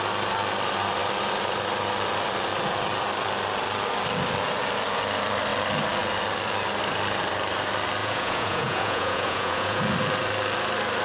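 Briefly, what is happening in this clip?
Petrol chainsaws running at idle while being juggled: a loud, steady engine buzz.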